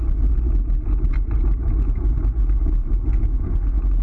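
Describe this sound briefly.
Dog scooter wheels rolling over a gravel road, a loud steady rumble with a few sharp clicks.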